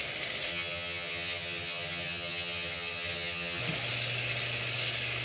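Battery-powered K'Nex motor switched on and running a K'Nex toy cake mixer, a steady whir of the motor and plastic gears that starts abruptly. A lower steady hum joins in about three and a half seconds in.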